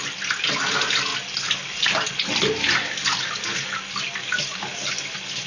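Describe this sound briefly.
A handheld shower head sprays water over a wet kitten in a bathtub, with irregular splashes and water running into the tub.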